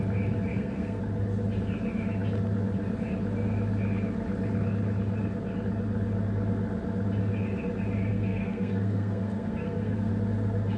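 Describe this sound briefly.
A small bunker tanker's diesel engine running steadily under way.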